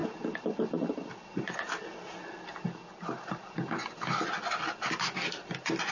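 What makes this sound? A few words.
hand tools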